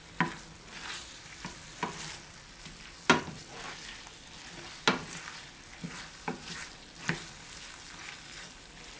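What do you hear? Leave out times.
Wooden spoon stirring spinach, artichokes and cubed cream cheese in a hot stainless steel skillet, with irregular sharp knocks of the spoon against the pan over a steady low sizzle as the cream cheese melts into the mix.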